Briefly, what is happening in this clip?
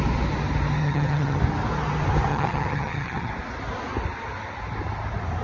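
Steady road traffic noise from passing cars, with wind buffeting the microphone.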